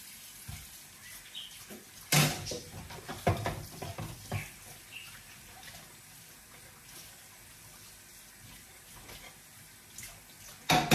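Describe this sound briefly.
Dishes and cutlery being washed by hand in a kitchen sink.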